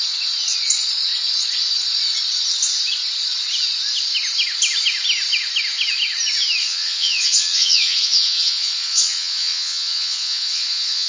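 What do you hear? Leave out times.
Outdoor insect and bird ambience.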